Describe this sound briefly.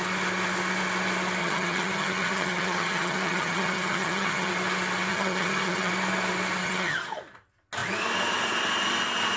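Countertop blender running steadily, grinding raw rice grains in milk, with a steady motor hum and whine.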